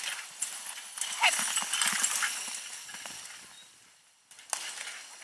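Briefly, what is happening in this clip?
Hoofbeats of a single horse trotting with a marathon carriage in tow.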